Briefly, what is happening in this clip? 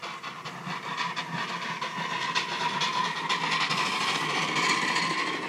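A 5-inch gauge live steam locomotive pulling away with a train.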